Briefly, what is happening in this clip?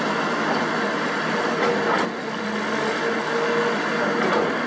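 Kobelco SK200 hydraulic excavator working, its diesel engine and hydraulics running with a steady whine, and scattered sharp knocks of the bucket on rock and dirt.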